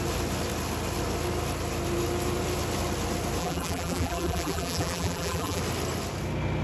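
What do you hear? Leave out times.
Farm tractor engine running steadily as the tractor drives across a field towing a box spreader.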